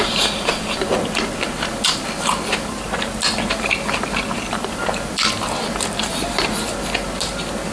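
Close-miked eating: chewing and biting into grilled meat with rice and salad, with a scatter of sharp crisp clicks and crunches every second or so.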